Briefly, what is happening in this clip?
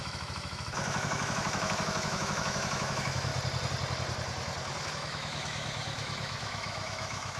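Kentavr MB 1010DE-6 walk-behind tractor's single-cylinder diesel engine running steadily with a rapid, even beat as the tractor drives off.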